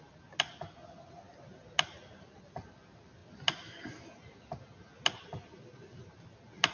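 Sharp single clicks at irregular intervals of about a second, over faint room tone: the sound of someone working a computer during a lull in the lesson.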